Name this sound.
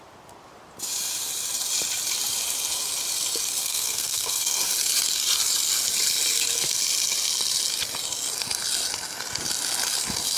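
food frying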